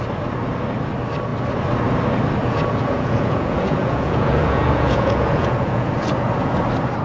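City street ambience: a steady hum of traffic with a vehicle's low rumble swelling in the middle, cutting off suddenly near the end.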